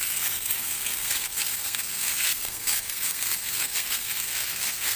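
Whole pomfret frying in hot oil in a pan: a faint, steady sizzle with fine crackles.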